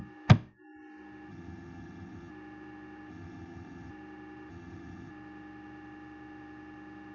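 A few sharp keyboard clicks in the first half second, the last one the loudest, then a steady electrical hum made of several held tones.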